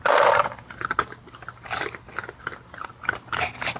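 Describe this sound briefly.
Raccoons, a mother and her young, crunching and chewing dry pet-food kibble at close range: a steady run of small crisp crunches.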